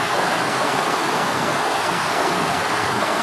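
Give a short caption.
A rocky hill stream rushing over and between boulders: a steady, unbroken rush of water.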